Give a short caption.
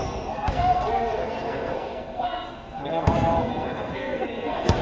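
Basketball game sounds in a gym: players and spectators calling out, with a basketball bouncing on the hardwood floor a few times.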